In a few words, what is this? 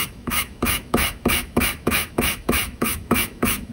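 blender pencil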